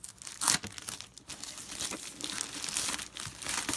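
Thin plastic bag crinkling and rustling as it is pulled off a phone sanitizer's casing: a run of irregular crackles.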